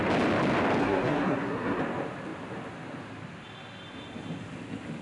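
A peal of thunder rolling and slowly dying away over steady rain; the rumble is loudest for the first two seconds, then the rain's even hiss remains.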